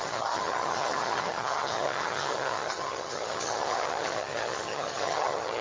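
Ten-pin bowling alley noise: bowling balls rolling down the lanes and pins clattering, a steady rumble with a few sharp knocks from several lanes in play.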